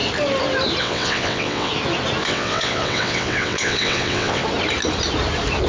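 Metal spoon clinking and scraping against a bowl and a cooking pot as jelly powder is tipped into the pot and stirred, in a few sharp clicks. Chickens cluck and birds call in the background.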